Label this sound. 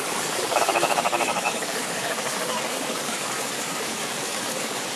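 frog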